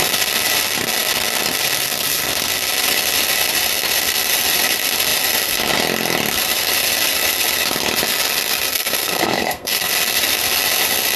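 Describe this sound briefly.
Flux-core wire-feed welder laying weld beads, the arc crackling steadily in long runs that stop and restart abruptly a couple of times.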